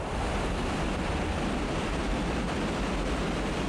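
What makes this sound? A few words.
rocket motor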